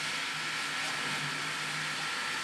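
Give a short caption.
Union Pacific 3985, a 4-6-6-4 Challenger steam locomotive, rolling slowly past with a steady hiss of steam and a faint low hum, without distinct exhaust chuffs.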